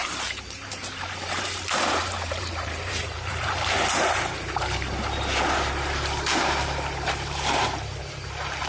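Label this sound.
water splash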